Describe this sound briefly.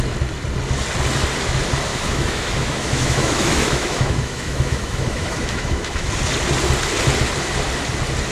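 Waves washing onto a beach.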